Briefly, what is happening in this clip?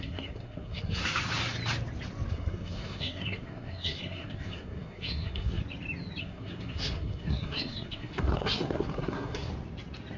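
Backyard birds chirping in many short calls.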